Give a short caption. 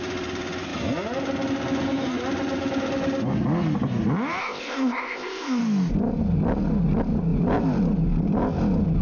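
Sportbike engines being revved in repeated throttle blips, each one's pitch rising and falling.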